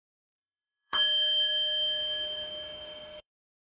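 A single struck metal chime rings out about a second in with a clear steady tone and slowly fades, then is cut off abruptly after a little over two seconds.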